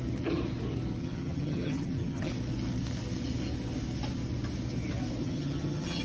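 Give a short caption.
Fried rice sizzling on a steel teppanyaki flat-top griddle while a metal spatula scrapes and flips it, with occasional taps of the spatula on the steel.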